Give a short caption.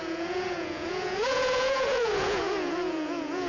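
Mini 250-size racing quadcopter's four Cobra brushless motors and GemFan propellers whining in flight, the pitch rising and falling over and over with the throttle. Heard from the onboard camera.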